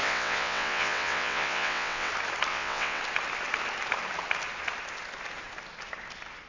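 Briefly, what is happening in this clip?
Audience applauding.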